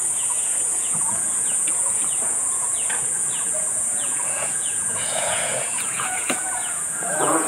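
Lakeside birds calling in short, mostly falling chirps over a steady high-pitched insect drone, with a single sharp click near the end.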